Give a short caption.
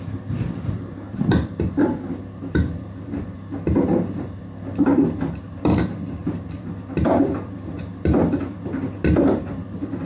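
Beko WTK104121W front-loading washing machine on its Eco 40 wash: wet laundry tumbling in the slowly turning drum, with irregular thuds, clunks and splashes over a steady low motor hum.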